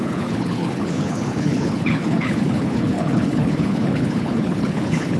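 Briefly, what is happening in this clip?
Steady rushing of flowing water, even in level throughout.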